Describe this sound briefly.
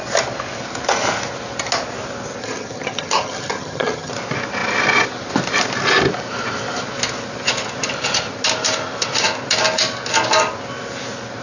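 Hand work on a small motorcycle's fuel tank and its fittings as it is unfastened and lifted off: scattered clicks, light knocks and rubbing.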